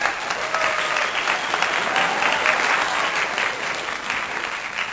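Crowd applause, a dense steady clapping that tapers off near the end.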